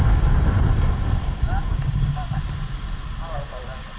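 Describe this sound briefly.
Wind buffeting an outdoor camera microphone: a rough low rumble.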